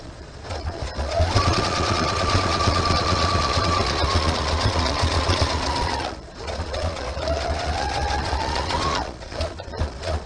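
Brother sewing machine stitching a decorative stitch, with a motor whine and fast needle strokes. It runs for about five seconds, stops briefly, then runs again for about two seconds, its whine rising in pitch.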